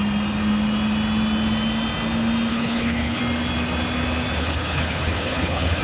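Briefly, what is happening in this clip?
Airliner's high-bypass turbofan engine starting up.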